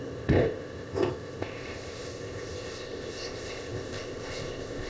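Two sharp knocks of kitchenware, the first and loudest about half a second in and the second under a second later, then light scraping and rubbing as a non-stick frying pan with olive oil in it is handled on a gas hob. A faint steady hum lies under it.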